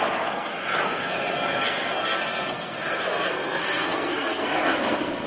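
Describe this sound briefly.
Airbus A320's twin CFM56 turbofan engines at climb thrust after takeoff.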